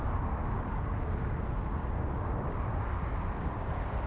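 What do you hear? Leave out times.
Wind buffeting the action-camera microphone and an electric mountain bike's tyres rolling fast over the trail: a steady rumbling noise.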